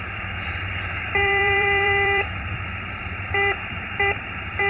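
Xiegu X6100 HF transceiver's receiver hiss with a steady, low buzzy tone from a birdie, a spurious carrier the radio makes itself. The tone comes in about a second in, drops out, blips twice, and comes back near the end as the dial is tuned across it.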